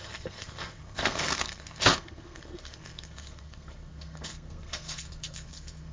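Plastic bags and packaging rustling and crinkling as products are rummaged through, with one sharp click about two seconds in, then only faint rustles.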